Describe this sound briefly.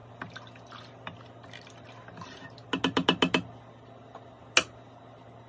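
Dye water dripping and splashing as a wig is worked in pots of dye, over a steady low hum.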